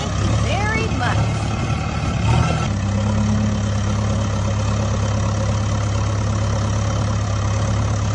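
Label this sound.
tractor engine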